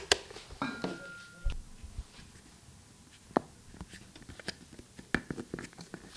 Sound effects > Objects / House appliances
Button Pressing, plastic
The plastic pump of a hand sanitizer bottle
button, handle, spring